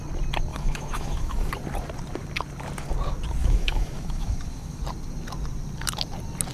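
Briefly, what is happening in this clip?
A person chewing and crunching raw vegetables close to the microphone: irregular crisp crunches and clicks.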